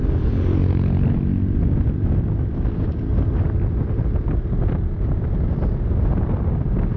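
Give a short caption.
Small motorcycle engine running at road speed, heard from on board the bike, its note rising and falling with the throttle. Heavy wind buffeting on the microphone runs under it throughout.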